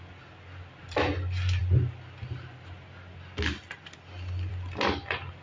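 Tarot cards being handled and shuffled by hand: a scattering of sharp clicks and taps as the cards and deck knock together, over a steady low hum.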